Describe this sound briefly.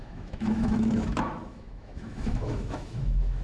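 Knocks and scrapes of feeding work in a cattle barn.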